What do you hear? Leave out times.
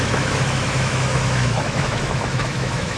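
Off-road 4x4's engine running steadily at low revs while crawling along a rocky trail.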